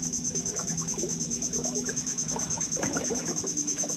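Insects chirping in a fast, steady, high-pitched pulse, with a few faint knocks about three seconds in.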